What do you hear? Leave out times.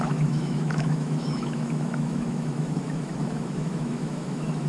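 Small pond waves lapping against a camera set at the water's surface, a steady low wash of water.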